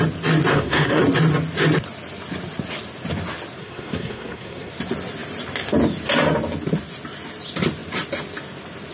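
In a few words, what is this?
scraping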